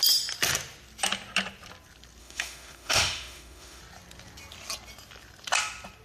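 Metal bearing-installation adapters and tools clinking and knocking together as they are handled and set in place: about half a dozen sharp clinks, the loudest a little past two and a half seconds in.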